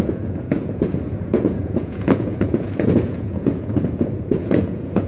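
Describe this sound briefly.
Many fireworks and firecrackers going off in rapid, irregular bangs.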